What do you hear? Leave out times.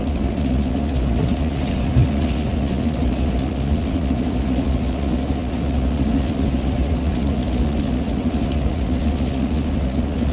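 Steady road noise inside a car's cabin at highway speed: a constant drone of engine and tyres that holds level throughout.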